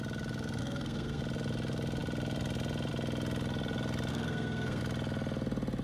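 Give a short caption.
Two-wheel walking tractor's single-cylinder diesel engine running under load with a knocking beat as it pulls a loaded rice trailer through mud.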